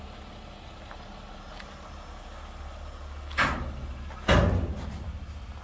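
Dump truck's engine running with a low steady rumble while it unloads a load of volcanic cinders, with three loud bangs starting a little past halfway, each a second or so apart.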